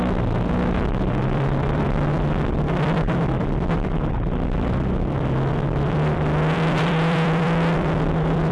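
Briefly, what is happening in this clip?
Loud rallycross car engine heard from inside the cabin, rolling at low speed.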